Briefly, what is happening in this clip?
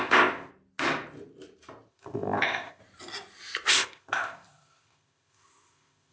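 Hand chisel paring and scraping wood out of a small notch in a board's edge: a few scraping strokes.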